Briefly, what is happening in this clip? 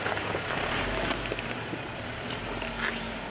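Lifted Jeep Wrangler crawling slowly over rock ledges: the engine runs at low speed while the tyres grind and crunch on the rock, with a few sharp knocks.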